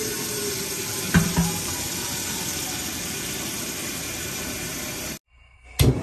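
Water from a kitchen faucet running steadily into a stainless steel pot, filling it. The flow stops abruptly about five seconds in, followed by two sharp knocks near the end.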